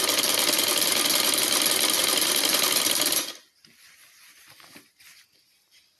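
Sewing machine running fast, stitching a seam through the fabric for about four seconds, then stopping suddenly; afterwards faint rustling and small knocks of the fabric being handled.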